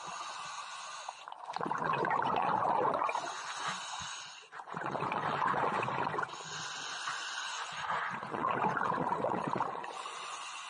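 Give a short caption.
A scuba diver breathing through a regulator underwater.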